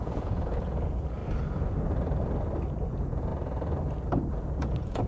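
Steady low rumble aboard a small open motorboat moving on calm water, with a few light knocks about four to five seconds in.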